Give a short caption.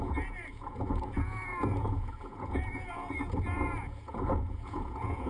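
Dragon boat crew paddling at race pace, about 70 strokes a minute.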